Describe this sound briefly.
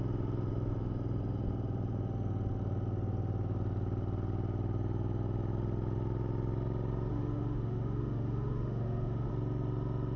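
Royal Enfield Interceptor 650's parallel-twin engine running steadily under way.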